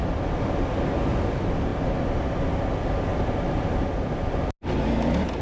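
Triumph Tiger 900 motorcycle at highway speed: heavy wind rush over the helmet-mounted microphone mixed with the inline-triple engine and road noise. The sound drops out for a split second near the end, and afterwards the engine's note stands out more clearly.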